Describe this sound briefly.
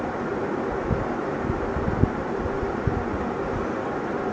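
Steady background hum and hiss of room noise.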